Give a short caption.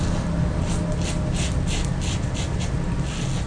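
Rockwell 6S safety razor with its mild #2 baseplate scraping through lathered stubble.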